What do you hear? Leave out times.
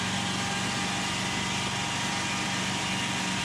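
A Detroit Diesel 4-71 supercharged two-stroke diesel running steadily, driving a Frick sawmill's large circular saw.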